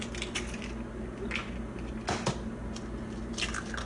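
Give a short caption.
Eggs being cracked into a glass mixing bowl.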